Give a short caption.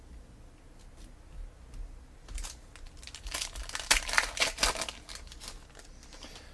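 Foil trading-card pack wrappers crinkling and cards clicking as they are handled.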